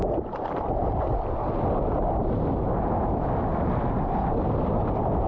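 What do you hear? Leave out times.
Rushing water and wind buffeting on a GoPro's microphone while surfing a wave.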